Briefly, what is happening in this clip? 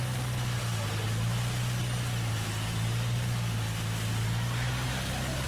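Long-tail boat's engine running steadily at speed, a loud low drone, with water rushing and spraying along the hull.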